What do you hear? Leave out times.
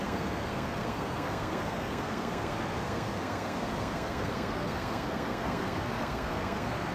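Mountain stream running over rocks.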